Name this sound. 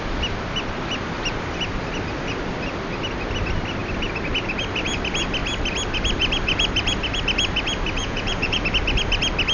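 bird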